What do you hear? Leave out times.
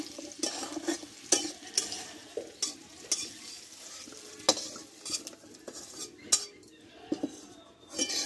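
Long metal spatula scraping and clanking against a steel karahi, many quick strokes, as mixed vegetables are stirred in hot oil with a faint sizzle.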